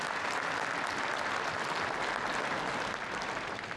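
Audience applauding, a dense patter of many hands clapping that thins and dies down near the end.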